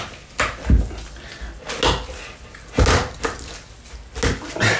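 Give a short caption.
Raw chicken pressed flat by hand on a wooden chopping board to spatchcock it: an uneven series of about eight sharp cracks and thumps as it gives under the pressure.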